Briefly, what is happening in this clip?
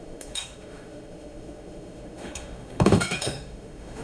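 Metal spoon clinking and scraping against ceramic bowls and plates as food is served at a table.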